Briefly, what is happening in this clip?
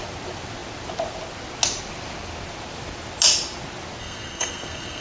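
Scattered short, sharp clicks and light taps.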